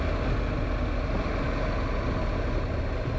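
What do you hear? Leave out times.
Honda NC750X's parallel-twin engine running at a steady cruise, a constant low drone mixed with wind rush and tyre noise on a wet road.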